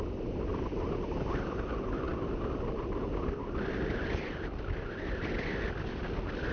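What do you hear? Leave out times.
Strong wind buffeting the camera microphone in a loud, steady rumble, with surf breaking on the beach beneath it.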